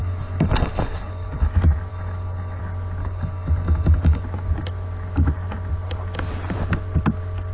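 Scattered clicks of a computer keyboard and mouse, the loudest about half a second in and near the end, over a steady electrical hum.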